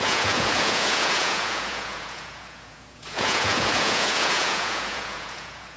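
Two waves breaking one after the other. Each is a sudden rush of surf that slowly fades away over about three seconds.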